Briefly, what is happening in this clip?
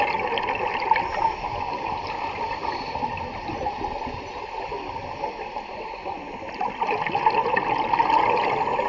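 A scuba diver's regulator breathing underwater.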